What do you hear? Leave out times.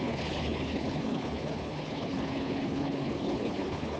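A steady mechanical drone running throughout, with a few low humming tones that drift slowly up and down in pitch.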